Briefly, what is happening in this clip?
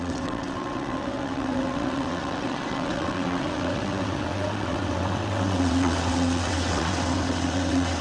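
Heavy Caterpillar diesel engines of a 385C excavator and a 769D dump truck running steadily under working load, the engine note shifting a little in pitch.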